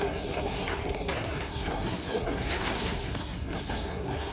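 Doves cooing in repeated short calls, with a few brief crackles of plastic as a cat tugs at a clear plastic bag.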